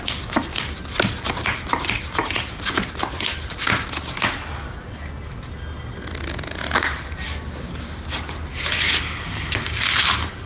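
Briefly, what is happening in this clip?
Playing cards being handled on a felt table: a quick run of flicks and clicks as cards are dealt and picked up.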